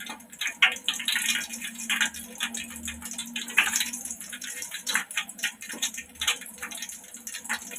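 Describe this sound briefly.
Bread pieces frying in hot oil in a stainless-steel kadai: an irregular sizzling crackle of small pops.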